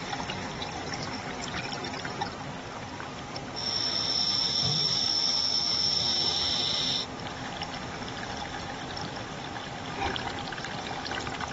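Scuba diver breathing through an open-circuit regulator, picked up underwater by the camera: one long hissing breath begins about four seconds in and lasts about three seconds. Faint water noise and small bubble ticks fill the rest.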